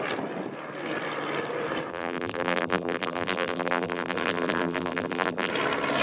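De Havilland Tiger Moth biplane flying overhead, its four-cylinder inline engine and propeller droning steadily, growing a little louder from about six seconds in.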